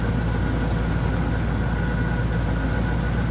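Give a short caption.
Holder compact tractor's diesel engine running at a steady speed while mowing, with no change in pitch or load.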